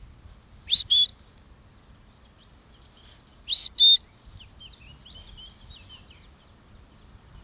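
Two loud two-note whistles about three seconds apart, each a rising note then a lower one, typical of a whistle calling a dog back. A bird twitters faintly just after the second whistle.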